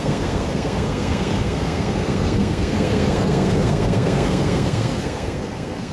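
Ocean surf breaking on a rocky sand beach: a wave crashes and its foam washes in over the rocks, the rush rising to its loudest a little past the middle and then falling away.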